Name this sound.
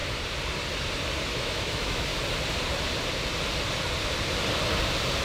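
ocean surf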